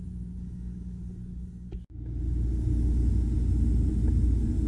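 CO2 laser engraving machine running during an engraving pass: a steady low machine hum that breaks off for an instant about two seconds in and comes back as a louder, deeper rumble.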